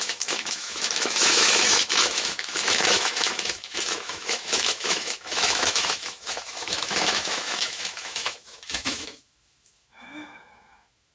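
Gift wrapping paper crinkling and tearing as a present is unwrapped, a dense run of crackles and rips that stops near the end.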